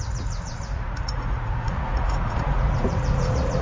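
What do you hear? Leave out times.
Light metal clicks and handling noise from scooter CVT parts being fitted by hand on the clutch and pulley.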